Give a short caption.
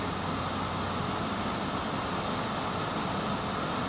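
Sinotruk HOWO tractor unit's diesel engine revving hard under load as it hauls a container trailer up out of deep mud.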